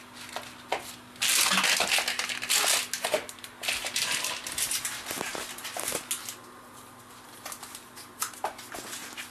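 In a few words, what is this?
plastic bag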